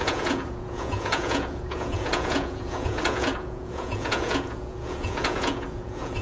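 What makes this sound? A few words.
starter-generator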